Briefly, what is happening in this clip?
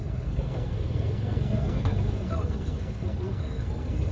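Street ambience: a steady low rumble of road traffic with people talking in the background, and a couple of short knocks.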